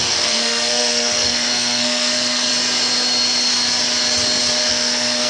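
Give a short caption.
Electric motor running steadily with a constant whine over a loud hiss.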